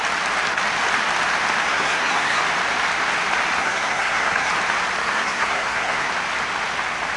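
Large crowd applauding: a steady wash of clapping that eases off slightly near the end.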